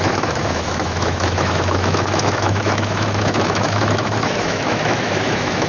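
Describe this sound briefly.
Heavy rain falling steadily on pavement, with crackling drops.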